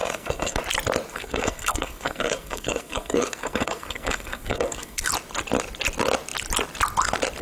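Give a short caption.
Close-miked chewing of raw whole abalone sashimi: a dense run of quick, crisp clicks and crunches as the firm, chewy flesh is worked between the teeth.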